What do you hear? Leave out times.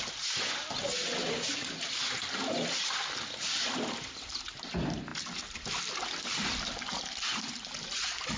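Straw broom swishing repeatedly over a wet concrete floor, pushing standing water, with water running from a garden hose and splashing.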